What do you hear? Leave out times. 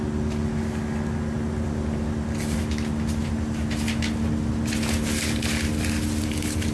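Wood fire crackling in a metal fire pit.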